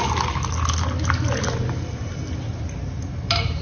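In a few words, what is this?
pouring liquid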